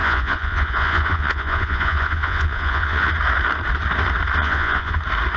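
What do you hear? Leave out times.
Cross-country ski gliding over groomed snow, heard through a camera mounted on the ski itself: a steady rushing hiss of the ski base on the snow over a constant low rumble carried up through the mount, with some wind on the microphone.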